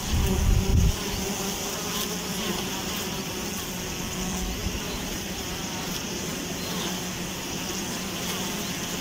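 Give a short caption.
Honeybees buzzing at a hive entrance: a steady hum of many bees landing, crowding and flying in and out.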